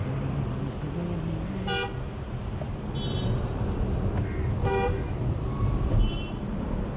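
Traffic rounding a hairpin bend on a ghat road: truck and car engines running with tyre noise, and several short horn toots, the loudest about one and a half seconds in and again about four and a half seconds in.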